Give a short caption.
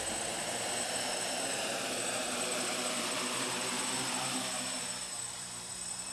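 Xaircraft X650 quadcopter's electric motors and propellers buzzing in flight. The pitch wavers as the throttle changes.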